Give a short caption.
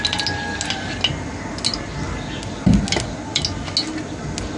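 Chickens calling: a rooster crowing a few times, with hens clucking. Scattered sharp clicks and knocks run beneath the calls.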